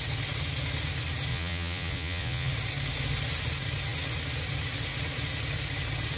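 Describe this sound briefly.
Jawa 500 OHC motorcycle engine, with a bevel-shaft-driven overhead camshaft, idling steadily.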